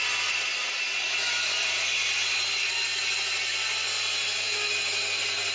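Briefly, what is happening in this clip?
Band saw running with a steady hum, its blade sawing through a wooden block.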